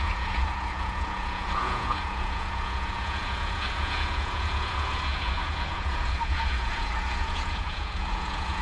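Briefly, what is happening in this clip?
Rental go-kart engine running under throttle, heard from the kart itself, over a heavy low rumble.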